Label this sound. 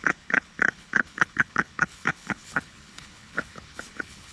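merganser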